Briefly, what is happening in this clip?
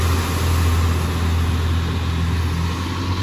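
Renfe class 592 diesel multiple unit pulling away from the platform.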